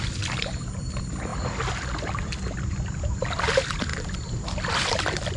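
Coracle paddle dipping and pulling through calm river water, a splashy swish about every second or so, with light trickling between strokes over a low steady rumble.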